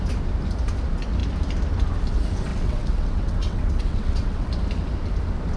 cologne, bismarckstr, rain in the backyard
soundmap nrw: social ambiences/ listen to the people in & outdoor topographic field recordings
bismarckstraße, 7 August, 18:08